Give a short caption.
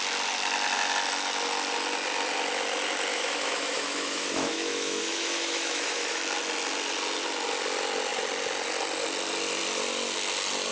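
Mafell P1CC 900 W jigsaw running steadily while it saws curves through a 28 mm laminated worktop.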